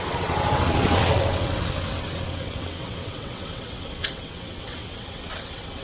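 A motor vehicle passing by: its engine noise swells to a peak about half a second in, then fades as its tone falls in pitch. A single sharp click follows about three and a half seconds in.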